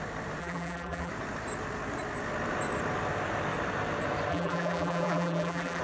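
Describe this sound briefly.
Scania truck-and-trailer unit driving slowly up and past.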